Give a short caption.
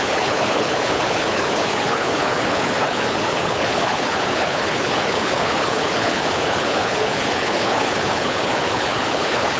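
Water from an indoor fountain cascading over artificial rocks: a steady, loud rushing splash that does not change.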